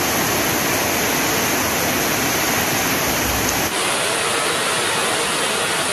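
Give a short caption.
Heavy rain falling as a dense, steady hiss.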